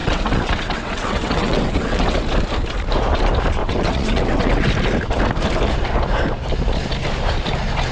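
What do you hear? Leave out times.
Scott Ransom full-suspension mountain bike ridden fast down dry dirt singletrack: tyres rolling and crunching over dirt and rock, the bike rattling and knocking over bumps, and steady wind rushing over the action-camera microphone.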